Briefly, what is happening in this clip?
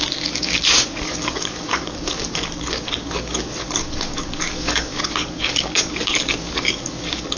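Close-miked chewing of boiled pork belly and kimchi, with many wet mouth clicks and small crunches, and a louder stretch of crunching late on.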